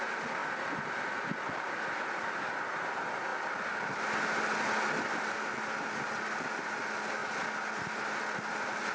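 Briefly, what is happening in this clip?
BMW E92 325i's N53 three-litre straight-six through its stock rear silencer at motorway speed, mixed with steady wind and tyre noise.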